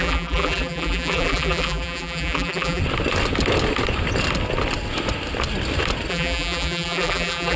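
Mountain bike rolling fast over a rocky dirt trail: a steady low rumble of tyres on dirt and wind on the microphone, broken by frequent sharp clicks and rattles as the bike jolts over stones.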